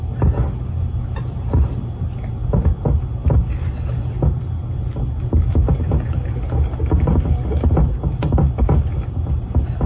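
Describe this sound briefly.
Wire whisk clicking and scraping against a glass mixing bowl as it stirs flour, sugar and melted butter into a batter.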